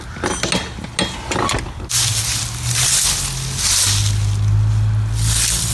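A few sharp clicks and knocks as a house door is opened and passed through, then, from about one and a half seconds in, wind buffeting a handheld microphone outdoors: a loud hiss over a low, steady rumble.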